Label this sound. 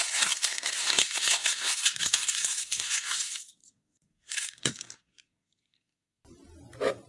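crumpling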